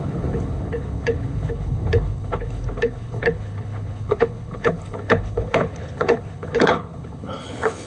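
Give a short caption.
Light, irregular clicks and ticks as a spin-on oil filter is unscrewed by hand from a push mower's engine above a cut-down plastic bottle used as an oil pan.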